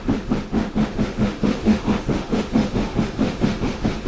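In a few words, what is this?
steam locomotive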